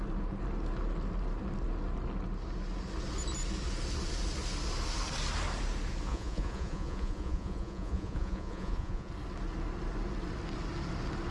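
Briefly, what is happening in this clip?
Wind rumbling on a bicycle-mounted camera microphone, with tyre hiss on a rain-soaked road while riding in heavy rain.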